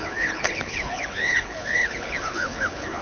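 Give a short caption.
A family of Canada geese, adults and goslings, calling on and off with many short, overlapping honks and calls.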